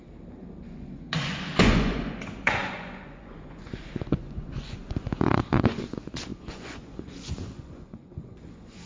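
Bumps and knocks in an empty room: a loud rubbing sound with a heavy thud about two seconds in, then a scatter of light taps and clicks.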